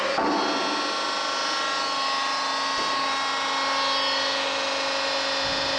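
Hydraulic power unit of a double decoiler running steadily: a motor-driven pump hum with several whining tones. A short clatter of knocks comes less than half a second in.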